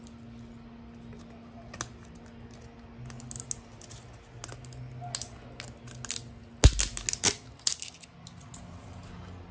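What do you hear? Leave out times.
Fingernails picking at and peeling a foil seal off the mouth of a plastic drink bottle: scattered sharp crinkles and clicks.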